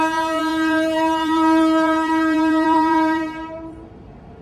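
Two-tone-free single horn of an Indian Railways electric locomotive pulling into the platform: one long, steady blast that fades out about three and a half seconds in.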